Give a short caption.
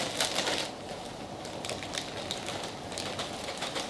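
Snack-bag crinkling and chips being crunched in bursts.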